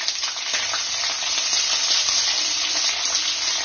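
Oil sizzling steadily as sliced aromatics and green chillies fry in a clay pot, with a spoon stirring through them and light crackling.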